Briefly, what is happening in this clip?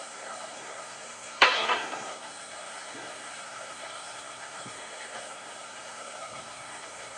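A hollow bamboo tube, handled by a polar bear, knocks against the concrete pool edge.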